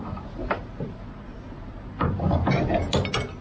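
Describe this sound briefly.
Bent steel crate hammer clamped in a bench vise, clicking and clanking against the jaws as it is levered by hand to straighten it. The metallic clicks come in irregular clusters.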